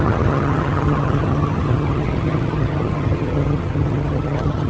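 Wind buffeting a phone's microphone: a steady, fluttering low rumble with a hiss above it.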